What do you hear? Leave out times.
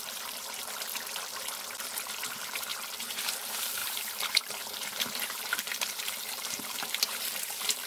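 Thick mutton curry bubbling and sputtering in a kadai over a wood fire.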